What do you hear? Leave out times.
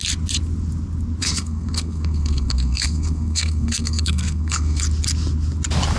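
Pocket-knife blade scraping and clicking against a mussel shell as the shell is prised open and the meat cut loose, an irregular run of small clicks and scrapes.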